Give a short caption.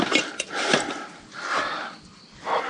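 Heavy, ragged breathing of a worn-out cyclist, about four loud breaths, with a few sharp clicks.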